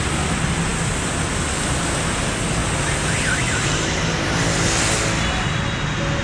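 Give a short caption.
Steady road-traffic noise.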